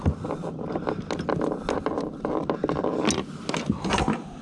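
Scraping, rustling and light clicking from handling a landing net and a largemouth bass, lifted out of the net by its lip.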